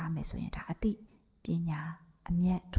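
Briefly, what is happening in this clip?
Speech only: a woman talking into a microphone, with short pauses.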